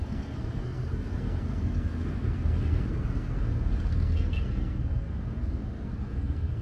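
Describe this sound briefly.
City street traffic: the engines of cars and motorcycles passing.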